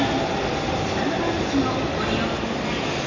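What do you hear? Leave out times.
Steady rumble of a subway train echoing through the underground station, with a voice speaking over it.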